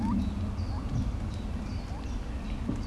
Poznan, Rusalka lake - ducklings
a flock of ducklings orbiting their mother. their squawking is not so obvious among rich sounds of nature around the lake and noise of the surrounding city.